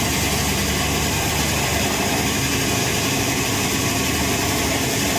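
Sawmill running steadily while its blade saws through an ash log on the carriage.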